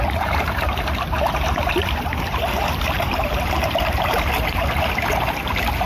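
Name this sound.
stream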